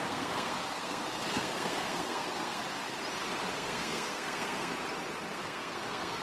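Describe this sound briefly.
Sea washing against the rocks of a cove.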